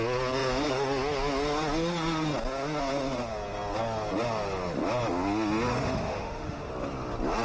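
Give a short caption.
Yamaha YZ250 two-stroke dirt bike engine revving up and falling back again and again as it accelerates and shifts.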